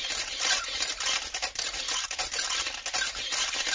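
Dishes and cutlery clinking and scraping in a steady clatter of small, sharp clicks.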